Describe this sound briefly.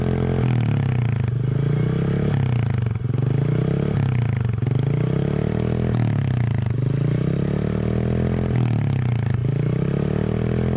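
Honda Beat scooter's single-cylinder four-stroke engine running through a cheap aftermarket WRC 'mber' bucket-style exhaust.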